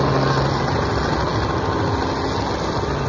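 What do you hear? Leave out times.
Helicopter flying in low and close, coming down to land, its rotor and engine making a loud, steady drone.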